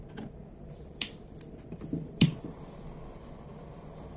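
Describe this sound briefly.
A few short clicks and taps of small hand tools and lighter parts being handled and set down on a workbench.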